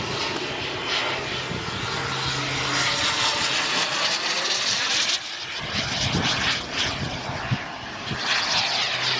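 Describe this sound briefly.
Turbine engine of a radio-controlled model jet flying overhead.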